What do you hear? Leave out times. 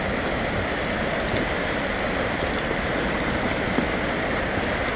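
Small forest stream flowing steadily, a continuous rush of running water.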